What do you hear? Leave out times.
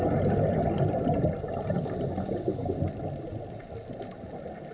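Muffled underwater rushing from a scuba diver's regulator and exhaled bubbles.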